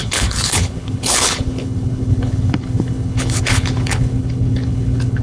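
Golden retriever chewing and mouthing a thin white cutout prop, giving irregular crunches and crackles.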